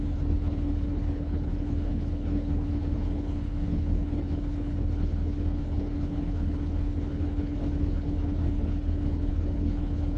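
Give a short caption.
2008 New Flyer C40LFR transit bus heard from inside the passenger cabin: a steady engine and drivetrain drone with a constant hum, unchanging in pitch and level.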